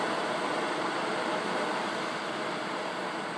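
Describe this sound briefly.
Handheld propane torch burning with a steady hiss.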